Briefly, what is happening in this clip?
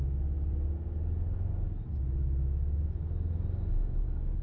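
Interior drive noise of a 2024 Toyota Tacoma TRD Off-Road under way: its i-FORCE turbocharged four-cylinder engine running with tyre and road rumble.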